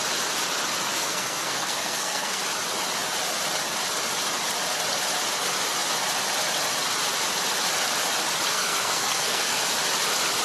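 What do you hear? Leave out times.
A Kobashi TX313 drive harrow churning the muddy water of a flooded rice paddy while puddling, a steady rushing and sloshing, with the tractor's engine running underneath.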